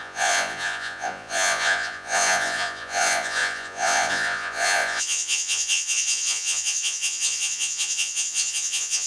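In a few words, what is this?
angle grinder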